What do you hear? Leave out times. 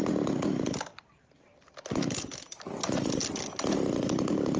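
Komatsu G300 small two-stroke engine being pull-started.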